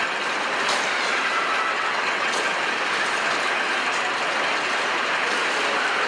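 Screechin' Eagle wooden roller coaster's lift chain clattering steadily as a train is hauled up the lift hill.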